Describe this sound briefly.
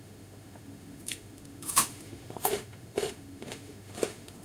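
A person chewing a mouthful of food close to the microphone. It opens with a run of sharp bites.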